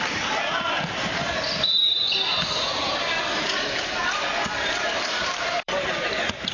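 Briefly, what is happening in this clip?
Echoing gym noise of a youth basketball game: indistinct voices of spectators and players with a basketball dribbling on the hardwood floor.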